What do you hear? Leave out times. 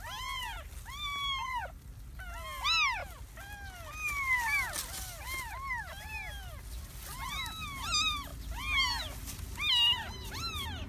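A litter of very young kittens mewing, many short high-pitched calls that rise and fall in pitch, coming one after another and often overlapping.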